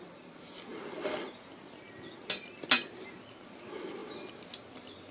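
Small neodymium magnet balls clicking as they snap together while being handled, with a brief rustle of the balls about a second in and three sharp clicks in the second half, the loudest about two and a half seconds in.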